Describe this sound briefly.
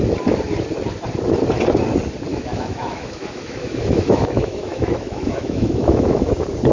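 Wind buffeting the microphone in uneven gusts, a rumbling outdoor noise that rises and falls throughout.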